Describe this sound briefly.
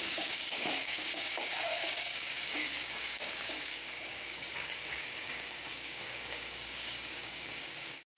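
Sliced ivy gourd sizzling in coconut oil in an open kadai.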